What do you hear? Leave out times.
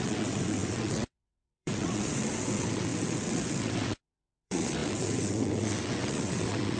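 Steady drone of jet aircraft running on an airport apron.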